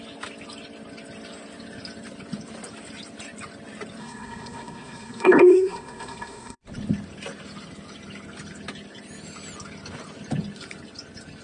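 Wet longline being hauled hand over hand into a small boat, water dripping off the line, over a steady low hum. One brief loud sound about five seconds in, and smaller knocks about six and a half and ten seconds in.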